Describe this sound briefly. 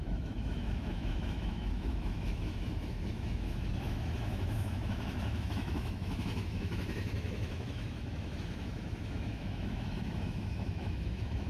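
Double-stack intermodal freight train's loaded well cars rolling past: a steady, heavy rumble of steel wheels on rail.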